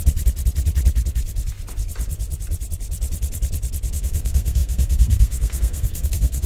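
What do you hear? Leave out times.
Bare hands rubbing and pressing together close against a Blue Yeti microphone: a continuous dry rub with a heavy low rumble from the closeness to the mic.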